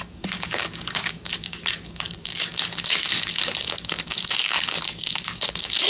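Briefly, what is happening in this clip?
Foil trading-card pack being crinkled and torn open.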